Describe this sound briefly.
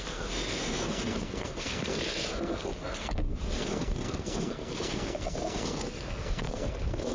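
Wind and handling noise on a handheld camera's microphone.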